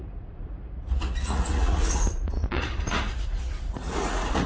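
Rushing, scraping noise, coming in several waves from about a second in, as a pizza is slid off a wooden peel onto a hot baking stone in an open electric oven, over a steady low rumble.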